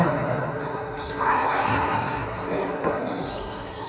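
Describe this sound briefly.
Volleyball rally in a reverberant gym.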